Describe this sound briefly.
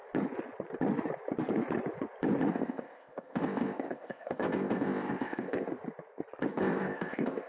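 Many aerial fireworks going off at once: a dense, continuous run of bangs and crackles.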